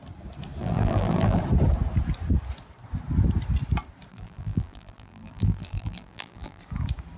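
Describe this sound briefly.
Wind rumbling on the microphone, with scattered sharp clicks and knocks as split firewood boards are stacked log-cabin style onto a small burning wood fire.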